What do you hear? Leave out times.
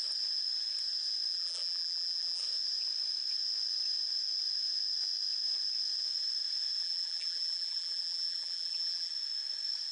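Insects droning steadily on one high pitch, gradually growing louder, with a few faint light clicks.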